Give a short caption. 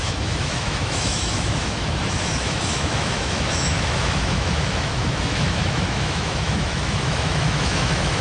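Norfolk Southern freight train's autorack cars rolling past, a steady rumble of steel wheels on rail.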